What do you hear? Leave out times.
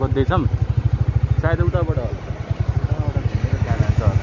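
Motorcycle engine running under way, a loud low rapid beat of firing pulses.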